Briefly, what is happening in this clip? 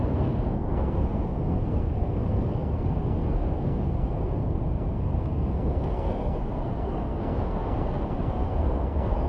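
Wind rushing over the camera microphone of a paraglider in flight.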